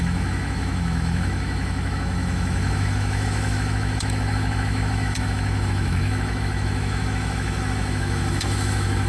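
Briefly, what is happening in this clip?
Heavy vehicle engine running.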